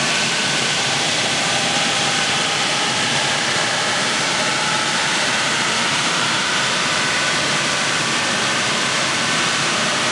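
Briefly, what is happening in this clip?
Wood sawdust making machine running under load, crushing wood into fine sawdust that pours out of its discharge. It makes a loud, even rushing noise with a faint wavering whine on top.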